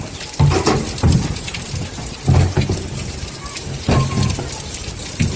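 Plastic jerrycans knocking against each other and the metal shelf as they are set down and shifted, about six knocks at uneven intervals, over steady rain.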